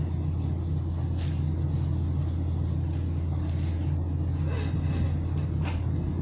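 Steady low hum of an electric standing fan running, with a few light clicks of a plastic spoon against a food container.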